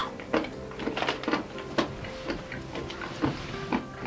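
Salted cashew nuts being chewed: a scattered run of short, crisp crunches and mouth clicks.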